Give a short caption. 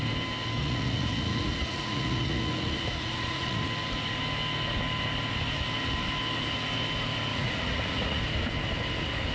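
Boat engine running at a steady speed, a loud even drone that holds one pitch.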